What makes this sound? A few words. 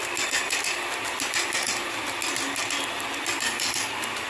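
model train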